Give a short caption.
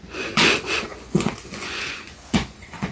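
Plastic packaging on an L.O.L. Surprise toy canister being picked and torn open by hand: faint scattered clicks and crinkles.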